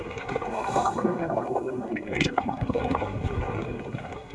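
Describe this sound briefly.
Scuba diver breathing through a regulator underwater: about six slow breath cycles, each a rushing inhale and a bubbling, gurgling exhale that swell and fade.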